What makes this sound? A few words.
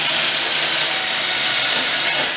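winch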